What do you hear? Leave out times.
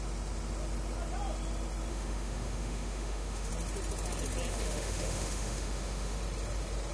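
Diesel engine of a Demag mobile crane running steadily under load while it holds and lowers a metro car.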